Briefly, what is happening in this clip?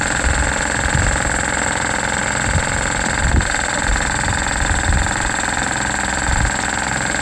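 A motor running steadily.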